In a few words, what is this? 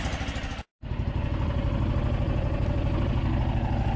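scooter engine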